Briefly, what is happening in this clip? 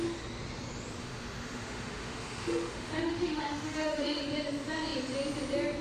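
Radio-controlled race cars lapping a dirt oval, their small motors whining, with the pitch rising and falling over and over as the cars pass.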